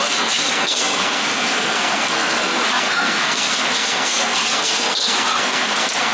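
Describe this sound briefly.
Wok stir-frying over a high gas flame: a steady sizzle and burner hiss, broken by quick runs of metal clicks and scrapes as a ladle works against the wok.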